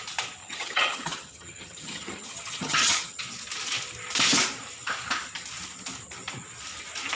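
Scattered light clicks and rustles of bamboo strips being handled in a basket-weaving workshop, with two short hissing noises about two and a half and four seconds in.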